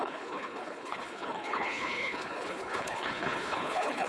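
Spectators' voices and calls in an outdoor crowd as the sound of a fireworks barrage dies away at the start, with a few faint crackles.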